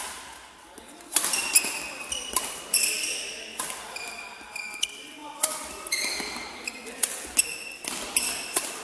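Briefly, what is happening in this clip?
Badminton rally: sharp racket strikes on the shuttlecock at an irregular pace, with court shoes squeaking briefly and feet landing on the hall floor, all echoing in a large sports hall.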